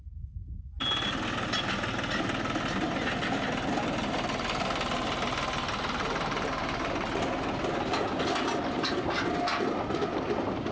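New Holland diesel tractor engine, at first only a low rumble, then suddenly much louder about a second in as the tractor pulls a loaded trailer: a steady engine drone with rattling and scattered clicks from the trailer and its metal milk cans toward the end.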